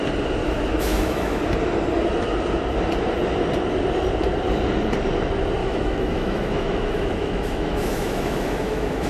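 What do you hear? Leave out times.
New York City subway train pulling out of the station: a steady, loud rumble of wheels on rail with a high motor whine that steps up in pitch as the train gathers speed.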